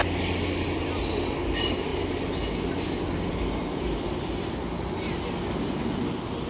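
GO Transit bilevel passenger coaches rolling past, with a steady noise of steel wheels on the rails that eases slightly toward the end.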